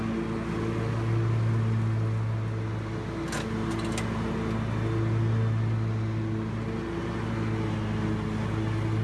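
Scag Tiger Cat zero-turn mower running steadily while mowing, its engine note swelling and easing slightly as it moves. A few sharp clicks come about three and a half to four seconds in.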